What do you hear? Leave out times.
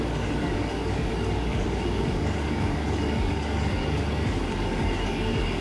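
Snack production line machinery running: geared drive motors, pumps and conveyor making a steady rumble and hum, with a light regular ticking.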